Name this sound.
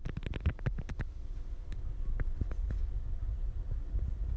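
handling noise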